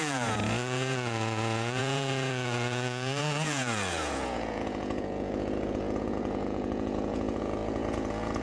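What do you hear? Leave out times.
Husqvarna T345 chainsaw cutting through branches at high revs, its pitch wavering as the chain bogs and frees in the wood.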